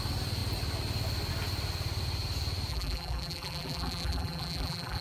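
Outdoor tree-canopy ambience: a steady low rumble under a constant high-pitched insect drone, with a few faint chirps.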